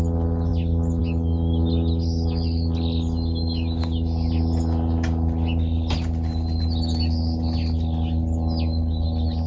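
Small birds chirping in quick, scattered calls over a steady, low humming drone that is the loudest sound.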